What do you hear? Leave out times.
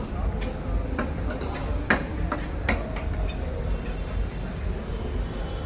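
Rice noodles sizzling as they are stir-fried in a wok, a metal ladle or spatula scraping and clinking against the pan.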